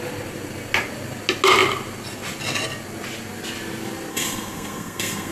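A few knocks and clinks of a steel saucepan and utensils being handled on a kitchen counter. The loudest is a short clank a little under two seconds in, and fainter taps follow.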